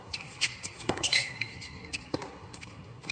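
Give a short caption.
Tennis rally on a hard court: a string of sharp racket strikes and ball bounces, with sneakers squeaking on the court surface, and no crowd noise.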